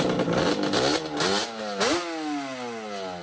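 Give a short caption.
Yamaha Banshee 421 two-stroke twin engine being revved.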